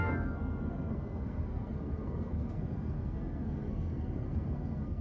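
Steady running noise of a vehicle in motion, a low rumble with hiss over it. A brief tone sounds at the very start.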